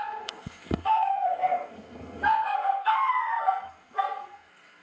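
Recorded dog barks and yelps played through a phone's loudspeaker: about five short, pitched calls in a row, each dropping slightly in pitch, with a pause just before the end.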